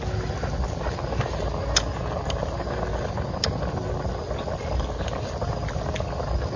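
Soup boiling in a pot over a wood fire: a steady bubbling hiss, with a couple of sharp clicks about one and a half and three and a half seconds in.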